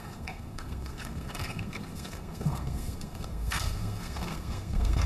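Board-game cards and cardboard pieces being handled on a table: scattered light taps and clicks, with a sharper click a little under four seconds in.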